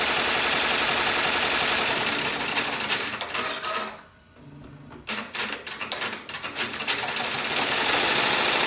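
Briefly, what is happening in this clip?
Single-head 12-needle MakeIT P&E commercial embroidery machine stitching at speed with a steady, rapid needle clatter.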